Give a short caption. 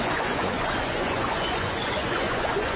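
Steady rushing noise of a flowing stream.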